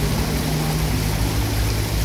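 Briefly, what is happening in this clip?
Spring water running through a stone-lined channel: a steady rushing noise with a heavy low rumble underneath.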